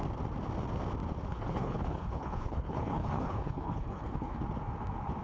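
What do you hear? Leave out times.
2014 Chevrolet Camaro SS's 6.2-litre V8 exhaust idling just after a start.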